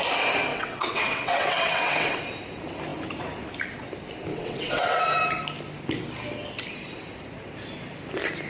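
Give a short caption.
Close-up eating sounds: fingers squishing and mixing soft khichuri on a steel plate and wet chewing mouth sounds, coming in a few short bursts with scattered sharp clicks between them.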